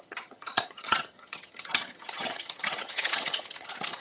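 Small plastic treat packet crinkling as it is handled in the fingers and the dog treats are taken out, in irregular crackles that are thickest in the second half.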